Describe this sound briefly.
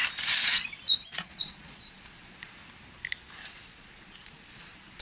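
Aluminium foil crinkling and rustling as the wrapped roast beef is handled, in two stretches.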